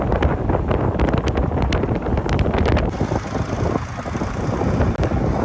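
Wind buffeting and crackling on the microphone of a moving motorcycle, over a steady low rumble of engine and road. The crackling eases off about halfway through.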